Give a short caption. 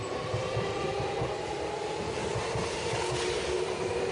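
Seibu 40000 series electric train pulling out of the station and gathering speed past the platform. Its traction motors whine, rising in pitch, over a steady rumble and clatter of wheels on the rails.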